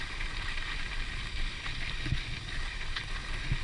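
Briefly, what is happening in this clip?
Mountain bike rolling along a packed-dirt track: tyre noise and wind rumble on the camera, under the steady high buzz of a Hope Pro 4 rear hub's freewheel, with a few soft knocks from bumps.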